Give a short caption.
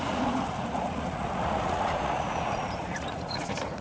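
Cars on a snowy ice track. First a car's engine runs under heavy hiss.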